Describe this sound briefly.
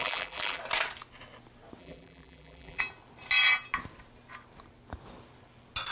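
Scattered light clinks and clacks of small stones and scallop shells being set down on a serving plate, with metal tongs clinking against a baking tray.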